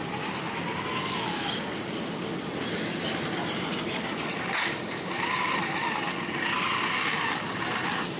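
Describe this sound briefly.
Small electric drive motor of a line-following RC car whining.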